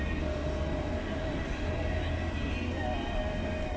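Steady road and engine noise heard inside a car's cabin while cruising on a highway: a deep rumble with an even hiss over it.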